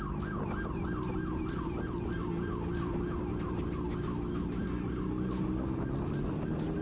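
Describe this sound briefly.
Emergency-vehicle siren in a fast yelp.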